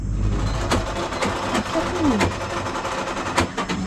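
A handful of sharp, irregular clicks and knocks, about five in all, with a short faint voice sound near the middle.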